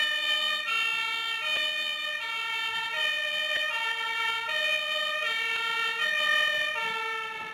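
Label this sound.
siren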